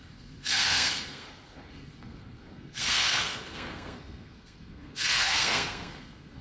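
Sound installation giving out three bursts of hiss, about two and a quarter seconds apart. Each starts sharply and fades away over about a second.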